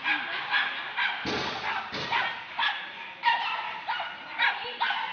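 A dog barking over and over in quick succession, nearly three short barks a second, with two brief thuds about a second and a half and two seconds in.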